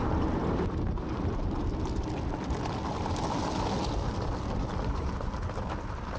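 Wheels of a four-wheel dog-sled training cart rolling over a gravel track: a steady, rough rumbling crunch with no break.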